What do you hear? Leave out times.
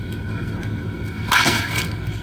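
Baseball bat striking pitched balls.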